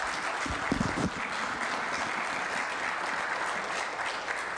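Audience applauding steadily in a hall, with a few low thumps about a second in; the applause cuts off abruptly at the end.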